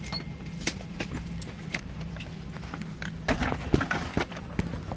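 Steady low hum of an airliner cabin, with irregular light clicks and knocks. A cluster of louder knocks comes about three and a half to four and a half seconds in.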